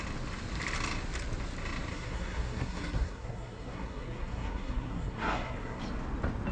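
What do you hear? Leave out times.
Steady city road traffic noise.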